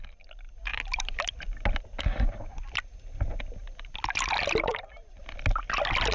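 Water splashing and sloshing, with many sharp knocks and clatters and two louder splashy bursts about four and five and a half seconds in.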